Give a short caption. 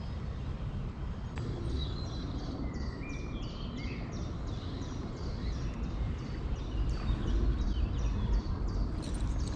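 Riverside ambience.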